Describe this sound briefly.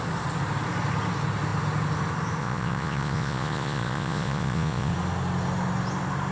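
Motor traffic.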